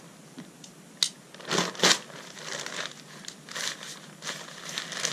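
Bag of soil conditioner crinkling and rustling as it is gripped and opened by hand, with a couple of louder crinkles about one and a half seconds in.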